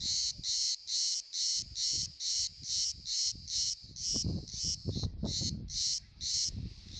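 Cicada singing: a loud, high, pulsing buzz repeated about twice a second, which stops near the end. Wind rumble on the microphone lies underneath in the second half.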